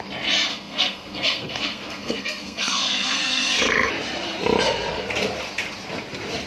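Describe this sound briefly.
Pigs grunting in short repeated calls.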